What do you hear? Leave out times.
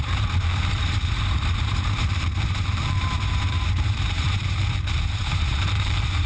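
Motorcycle cruising at a steady road speed.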